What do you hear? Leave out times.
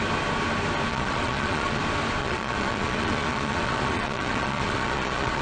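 Ultrasonic cleaning tank running with its water circulation pump: a steady machine hum with several steady tones over a noise of moving water.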